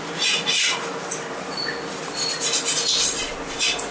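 Dishes being washed by hand: scattered soft rubs and light clinks of a plate.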